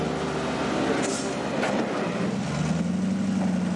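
Engine of a Range Rover-bodied off-road trial car running at low revs as it crawls over rocks. The revs rise about three seconds in and hold there as it climbs. A few light knocks come around a second in.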